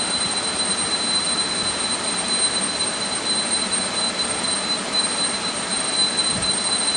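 Room tone: a steady hiss with a thin, high-pitched whine held at one pitch, the background noise of the microphone and recording chain.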